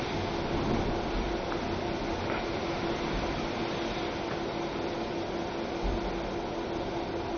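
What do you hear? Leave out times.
Small desktop laminator's roller motor running with a steady hum as a sheet feeds through the heated rollers.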